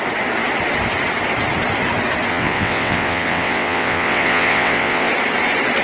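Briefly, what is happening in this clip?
Heavy cyclone rain pouring down in a steady hiss, with wind gusts now and then rumbling on the microphone.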